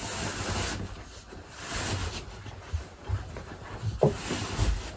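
Fabric tepee cover rustling as it is pulled and handled along a wooden pole, in two swells, with a few soft low knocks in the second half.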